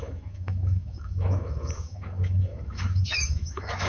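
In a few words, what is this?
small animal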